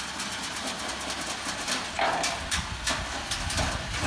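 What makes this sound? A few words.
car loading ramp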